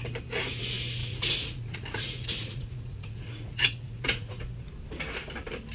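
Several sharp clinks and knocks at uneven intervals, the loudest about three seconds in, over a steady low hum that stops about four seconds in.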